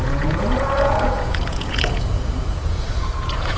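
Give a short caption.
Liquid being poured into a vessel in a few separate pours, its pitch rising as it fills, over a steady low hum.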